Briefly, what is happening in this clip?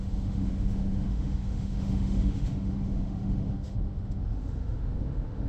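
Steady road and engine rumble inside a moving car's cabin, with a low, even hum.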